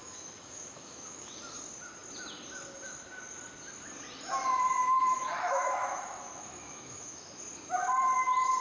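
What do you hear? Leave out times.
Tropical forest ambience: a steady, high-pitched pulsing insect trill.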